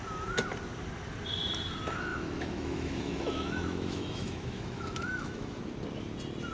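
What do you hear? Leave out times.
Steady rumble of road traffic.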